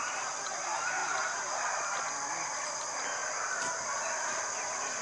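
A pack of foxhounds baying together, many overlapping voices running on without a break: hounds in full cry on the trail of a fox.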